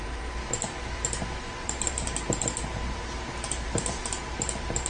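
Small groups of quick, sharp clicks from a computer mouse and keyboard, several groups about a second apart, over a low steady hum.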